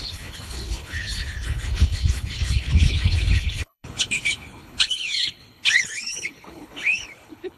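First a rough rustling noise with a low rumble. Then, from about three and a half seconds in, a bottlenose dolphin calls with its head out of the water: a run of short high whistles and squeaks that rise and fall, followed by a quick series of low pulses.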